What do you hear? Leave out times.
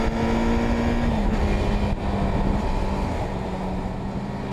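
Suzuki Bandit 600 N's inline-four engine running at steady cruising revs under heavy wind rush.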